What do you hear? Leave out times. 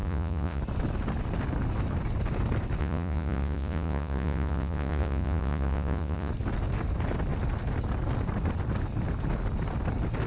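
Steady wind rushing over the microphone of a handlebar camera on a track bike riding at speed, over the rolling rumble of its tyres on the wooden velodrome boards.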